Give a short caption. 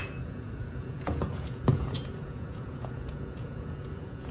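A spoon knocking against a cooking pot while stirring.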